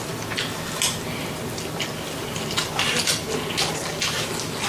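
Eating sounds: chewing and lip-smacking on a mouthful of fried rice, with a metal spoon scraping and tapping in a foam takeout container. Irregular short, sharp smacks and clicks, the sharpest about a second in and again a little after three seconds.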